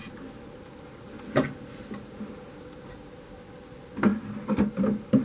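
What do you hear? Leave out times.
Plastic door of a Casdon toy washing machine being handled: a few light clicks as it is unlatched and opened.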